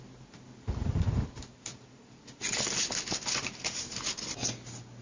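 Handling noise: a low dull bump about a second in, then a run of soft rustles and light clicks as a paper card insert and small plastic toys are handled on a wooden table.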